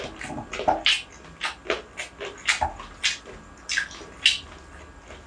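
Close-miked eating sounds: wet chewing and lip smacks of a mouthful of rice, coming as quick irregular clicks several times a second.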